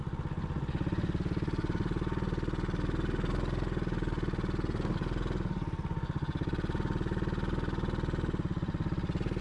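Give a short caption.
A quad bike's (ATV's) engine running steadily while the machine is ridden along, heard close up from the rider's seat.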